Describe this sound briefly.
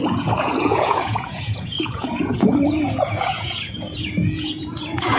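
Water sloshing and splashing as a wooden paddle strokes a small boat through shallow floodwater.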